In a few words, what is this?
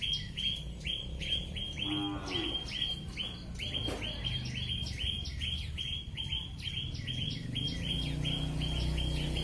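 songbird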